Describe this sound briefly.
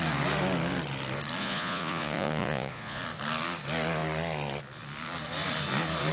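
Several motocross bikes passing one after another through a sand corner, their engines revving up and down as the riders get on and off the throttle.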